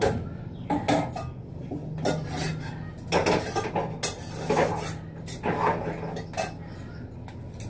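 Metal pots, lids and utensils clinking and clattering on a kitchen counter and stove as they are handled, about a dozen sharp knocks coming irregularly, over a faint steady low hum.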